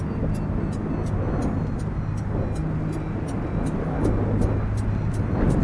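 Wind rushing over the camera microphone in paragliding flight: a steady, loud, low rumble.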